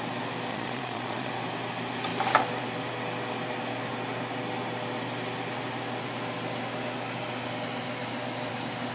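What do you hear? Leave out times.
Steady mechanical hum of a running kitchen appliance or fan: a low drone with a faint steady higher tone.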